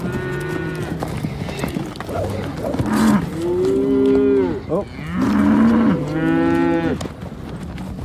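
Cattle mooing: about four long, drawn-out calls, one after another.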